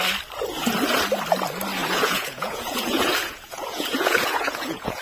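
Water splashing and sloshing in about six surges, roughly one a second, from people wading and working a fishing net in shallow water.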